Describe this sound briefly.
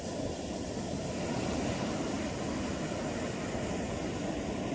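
Pacific Ocean surf.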